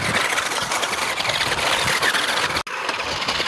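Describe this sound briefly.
A toy Rock Rover 4WD RC rock crawler driving over rocks and gravel: its small electric motors and gears whirring, with the tyres scrabbling on stones.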